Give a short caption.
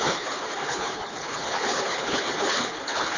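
Crumpled brown kraft packing paper rustling and crinkling as it is pulled out of a long cardboard shipping box.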